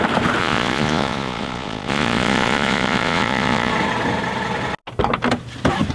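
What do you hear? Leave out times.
A car's engine running. After a break, the car door clicks open with a few knocks as someone climbs out, over a low steady engine hum.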